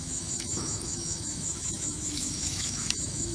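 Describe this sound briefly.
Night insects chirping together in a steady, fast-pulsing high trill, with a few faint clicks scattered through it.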